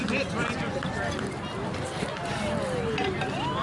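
Indistinct chatter of spectators and players around a baseball field, with a couple of sharp knocks about a second in and a long falling call in the middle.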